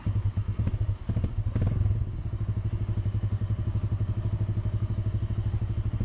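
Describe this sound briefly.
Motorcycle engine running with a steady, fast low pulsing.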